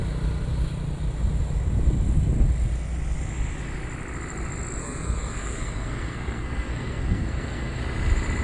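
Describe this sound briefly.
Highway traffic: heavy trucks and motorcycles passing close by, each going by as a swell of engine and tyre noise.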